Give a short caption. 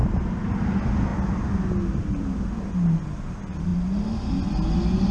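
Super Soco TC Max electric motorcycle's hub motor whining.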